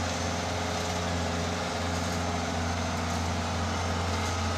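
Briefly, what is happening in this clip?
Bobcat S450 skid steer loader's diesel engine running steadily as the machine scoops soil and lifts its bucket to load a dump truck.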